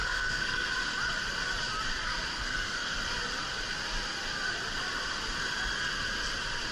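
Steady hiss of spraying and splashing water in an indoor water park, with faint distant voices.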